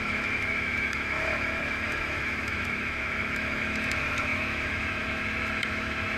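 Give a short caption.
Off-road vehicle engine running steadily while under way, with a few short sharp clicks.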